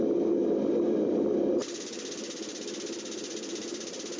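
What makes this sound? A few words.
hydraulic jack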